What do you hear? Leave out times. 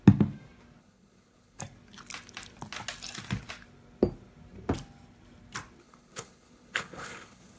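Hands pressing, poking and stretching slime, making many sharp clicks and squelches as air pockets in it are pressed. A faint steady hum runs underneath.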